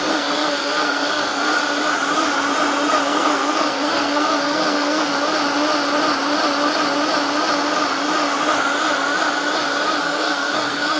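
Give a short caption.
Vitamix A3500 blender running its smoothie program on ice and citrus.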